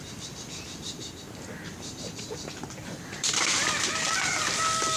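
A sudden loud rustle about three and a half seconds in, then a dog whining in high, steady, drawn-out tones.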